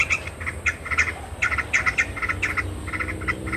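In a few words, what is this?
bird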